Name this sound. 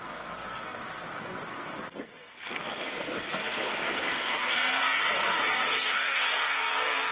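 vehicle engine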